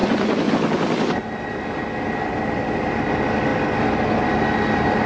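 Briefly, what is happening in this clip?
Medical helicopter in flight: steady turbine and rotor noise with a fast, even blade beat.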